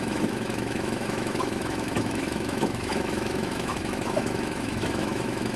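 Small fishing boat's motor running steadily at low, trolling speed.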